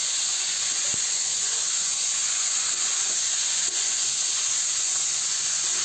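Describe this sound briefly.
Chicken pieces and potato frying in oil and spice paste in a steel wok, giving a steady sizzle that runs without a break.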